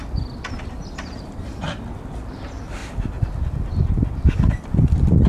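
Staffordshire bull terriers at a wooden garden fence, whimpering: a few short high whines in the first second or so, and a louder burst of low noise near the end.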